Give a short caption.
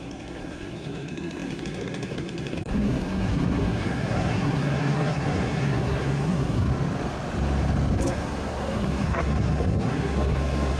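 Chainsaw mounted in an Alaskan chainsaw mill, running hard as it rips lengthwise through a hemlock log, in several short stretches.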